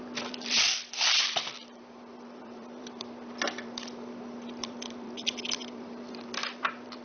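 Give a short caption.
Scattered clicks and taps of hands handling a small homemade mini cannon and a BB on a countertop, over a steady low hum.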